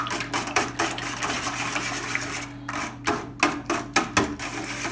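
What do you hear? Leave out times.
Wire whisk beating eggs in a stainless steel bowl, rattling rapidly against the metal.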